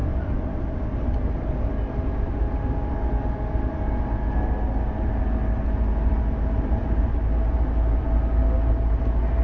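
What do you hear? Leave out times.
JR 211 series 5000-number electric multiple unit running steadily along the line, heard on board: a constant loud rumble of the car on the rails with faint steady whining tones under it.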